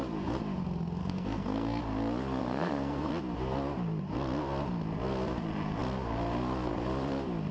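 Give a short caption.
Dirt bike engine heard from on board the racing bike, running hard and revving up and down continually as the rider works the throttle and gears.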